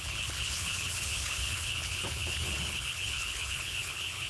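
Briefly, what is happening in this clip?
Close-up chewing and eating sounds with a few light clicks, over a steady high-pitched chorus of calling animals.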